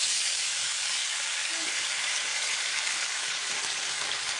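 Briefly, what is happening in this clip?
Thawed frozen fried rice with chicken and vegetables hitting hot oil in a non-stick wok, sizzling and frying in a steady hiss.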